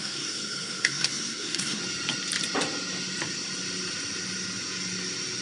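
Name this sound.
water tap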